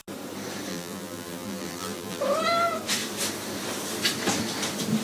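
A domestic cat meows once, a short call that rises and falls in pitch about halfway through, followed by a few sharp knocks.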